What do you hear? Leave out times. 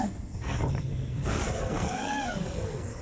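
Onboard sound of a 5-inch FPV freestyle quadcopter: BrotherHobby 2206 2450kv motors spinning Gemfan Flash 5-inch props, whining up and down in pitch as the throttle is worked, with a few short drops where the throttle is chopped. Air rushes over the camera mounted on the quad.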